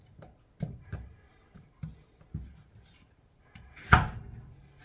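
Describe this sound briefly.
Knife chopping potatoes on a cutting board: a handful of sharp, irregularly spaced knocks of the blade hitting the board, with lighter taps between them.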